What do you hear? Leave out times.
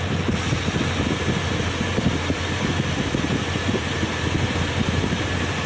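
Carbureted engine idling steadily in park, running with a Colortune see-through spark plug in one cylinder while its fuel/air mixture is checked.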